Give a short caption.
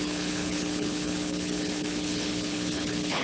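Steady electrical hum with hiss.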